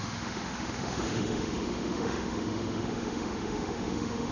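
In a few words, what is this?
tow engine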